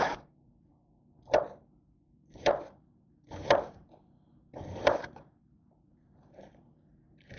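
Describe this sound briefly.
Kitchen knife chopping through a raw cabbage on a cutting surface.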